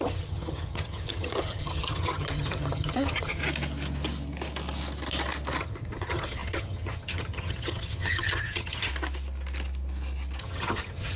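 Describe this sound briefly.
Plastic and cardboard toy packaging being handled.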